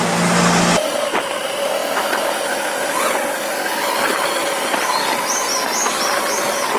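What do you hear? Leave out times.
A 1/8-scale RC crawler with a brushed 550 electric motor, driven over rock and gravel. The motor and gears give a steady whine, with small clicks and knocks from the tyres and chassis.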